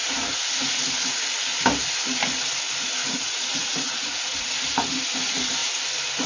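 Whole boiled baby potatoes being stirred with a spatula through sizzling tomato masala in a non-stick kadhai: a steady sizzle, with a few sharp knocks of the spatula against the pan, the loudest about one and a half seconds in.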